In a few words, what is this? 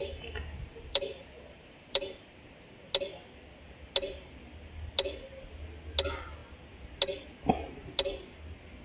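timer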